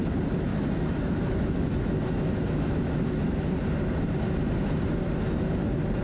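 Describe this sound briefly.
Adventure motorbike riding along at a steady speed: the engine's hum is mixed with wind and road noise.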